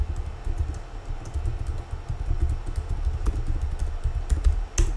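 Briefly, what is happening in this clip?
Typing on a computer keyboard in irregular bursts of keystrokes.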